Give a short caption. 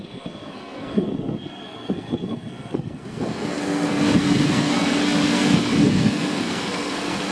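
Sr1 electric locomotive at a standstill or barely moving.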